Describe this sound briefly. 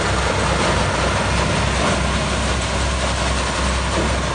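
Wheat thresher running at work, driven by a Massey Ferguson tractor's diesel engine: a steady, dense mechanical din of the threshing drum and fan with a low engine rumble.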